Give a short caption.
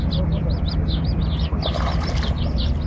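Eurasian coot chick peeping.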